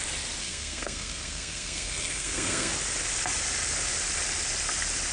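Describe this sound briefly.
Catfish fillets deep-frying in hot oil in a steel fryer bowl: a steady sizzle, the fish nearly done and floating. A few sharp taps of the metal wire strainer and ladle knock against the pot.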